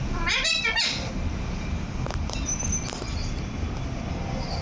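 Young rose-ringed parakeet calling: one harsh, falling call about half a second in, then a few sharp clicks around the middle.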